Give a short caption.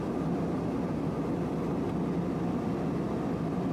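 Steady cabin noise of an Airbus A320-216 in cruise, heard inside the cabin: the rush of air over the fuselage and the drone of its CFM56 turbofan engines, with a faint steady tone above it.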